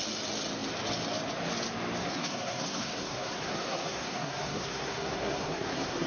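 FS E655 electric locomotive passing close by at the head of a freight train: a steady rushing hum of its running machinery, with a few faint held whining tones.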